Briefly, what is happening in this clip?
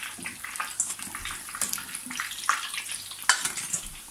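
Breaded potato-and-chicken patties frying in hot oil with a steady sizzle. Several light clicks and scrapes come from a perforated metal skimmer as it lifts the patties out of the pan into a metal colander.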